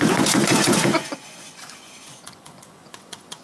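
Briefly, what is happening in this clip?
Three sharp knocks.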